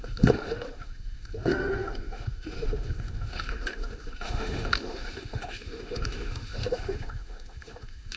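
Shallow seawater sloshing and gurgling, with irregular splashes over a steady low rumble.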